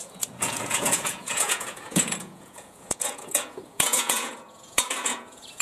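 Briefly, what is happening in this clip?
Microwave oven casing parts being handled and pried apart with gloved hands: irregular bursts of scraping and rattling of plastic and metal panels, with several sharp clicks.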